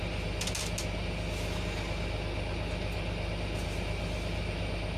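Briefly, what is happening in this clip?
Orion VII hybrid transit bus with a Cummins ISB inline-six diesel engine idling steadily, a constant low rumble with a steady hum over it.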